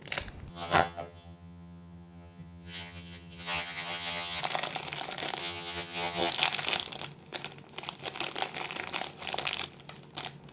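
Clear plastic wrapping crinkling and crackling as it is handled and pulled off a small plastic capsule case, after a couple of sharp clicks about half a second in.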